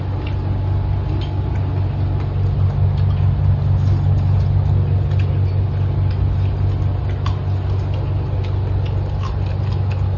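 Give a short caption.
People eating curry and rice by hand: soft chewing and scattered small clicks and rustles of fingers on leaf plates, over a steady low hum.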